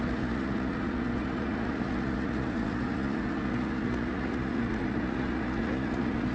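Combine harvester running steadily while harvesting corn, its corn head taking in standing rows: an even machine hum with a constant drone.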